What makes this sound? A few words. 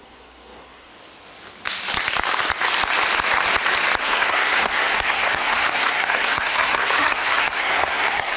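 applause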